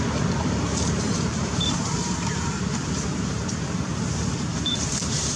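Steady low outdoor rumble, like distant traffic, with two brief high chirps about one and a half and four and a half seconds in.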